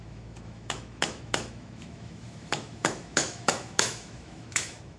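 A screwdriver prying and knocking at the metal back of a small air-conditioner fan motor to work its casing apart. It makes a quick, irregular run of about nine sharp clicks, each with a short ring.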